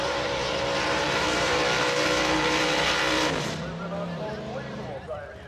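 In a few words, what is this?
race car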